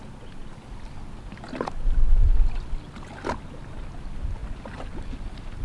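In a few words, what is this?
water lapping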